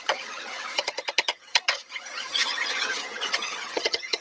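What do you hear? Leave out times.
Light hammer taps on a wooden frame, driving in small nails.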